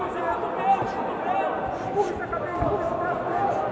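Fight-venue ambience: many overlapping voices from the crowd and people around the cage calling out, with a few faint thuds.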